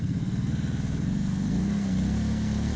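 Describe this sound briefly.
Kawasaki KVF 750 Brute Force ATV's V-twin engine revved up and down over and over as the quad churns through a deep, water-filled mud rut, with muddy water splashing around it.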